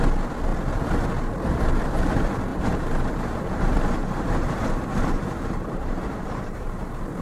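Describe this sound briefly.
Strong, gusty wind buffeting the microphone: a heavy rumble that swells and drops.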